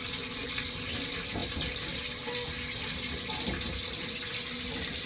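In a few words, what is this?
train washroom water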